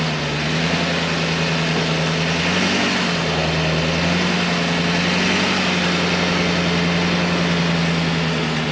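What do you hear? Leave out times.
Tow truck's engine and hydraulics running steadily under load as its boom hoists a pickup truck out of the river.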